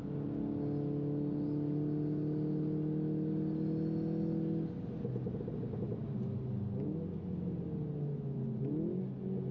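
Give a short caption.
In-cabin sound of a VW Golf 7 GTI's turbocharged 2.0-litre four-cylinder pulling hard at full throttle in a high gear, its pitch climbing slowly.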